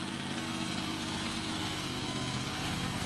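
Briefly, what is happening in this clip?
Heavily loaded log truck's diesel engine working hard as it climbs a steep dirt track.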